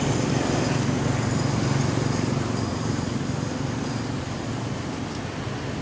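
Steady low engine-like rumble, as of a motor vehicle running nearby, with an even background hiss; no calls from the monkeys are heard.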